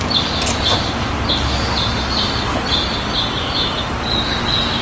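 A songbird singing a repeated series of short, high notes, about two or three a second, which come faster and flatter from about four seconds in. A couple of sharp clicks sound in the first second.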